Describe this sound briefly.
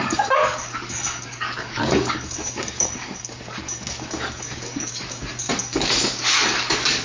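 Puppies play-fighting: irregular bursts of growls, whimpers and yips with scuffling and claws on the floor, over a steady low hum.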